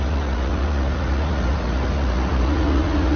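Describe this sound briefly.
Diesel commuter train rolling slowly past along a station platform.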